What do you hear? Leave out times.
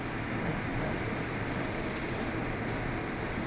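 Karosa B931 city bus under way, heard from inside the passenger cabin: its diesel engine and drivetrain drone over road rumble. The engine note holds steady.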